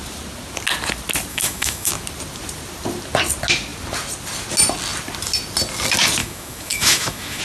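Manicure tools snipping at fingernails: a quick run of about five sharp clicks half a second in, then scattered clicks and light rustling until near the end.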